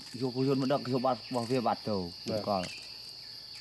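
A steady, high-pitched chorus of insects, with a man's voice talking over it in short phrases until about three seconds in.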